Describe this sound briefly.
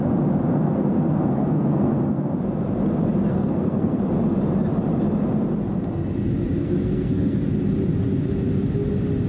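Jet airliner cabin noise heard through the window seat: a loud, steady rush of engines and airflow that shifts in character a few times.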